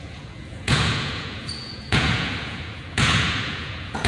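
A basketball bouncing on a hardwood gym floor about once a second, four times, each bounce echoing through the large hall; the last bounce comes as a quick double. A brief high sneaker squeak on the floor comes just before the second bounce.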